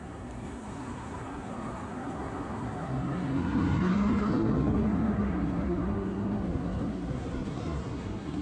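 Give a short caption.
Road traffic with a steady engine hum.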